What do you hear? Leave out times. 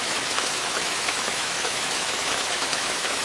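Steady rain falling: a continuous hiss with scattered sharper ticks of single drops.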